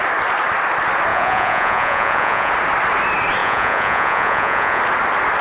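Audience applauding, a dense steady clapping from a large crowd.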